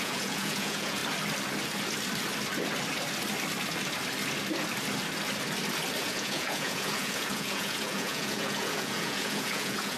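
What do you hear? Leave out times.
Tap water running steadily into a bathtub, with a handful of short, sharper sounds through it.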